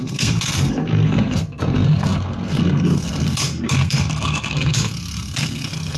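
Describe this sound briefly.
Two Beyblade spinning tops are launched into a plastic stadium bowl and spin against each other: a steady low whirr with many quick clicks and knocks as they collide.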